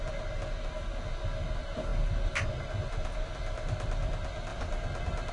train, toilet, wash, Moscow to Voronezh
WC (toilet) interior washing sounds
rail, rail-road, railroad, railway, train, wagon